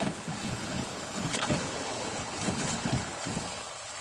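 Water splashing and rushing along the hull and bamboo outrigger of a small banca under way, with wind noise and a few sharp knocks or splashes.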